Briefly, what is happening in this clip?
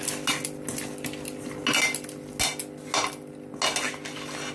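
A hand tossing and rubbing small whole fish with turmeric and salt in a stainless steel bowl: irregular clinks and knocks of fish and fingers against the metal, over a steady low hum.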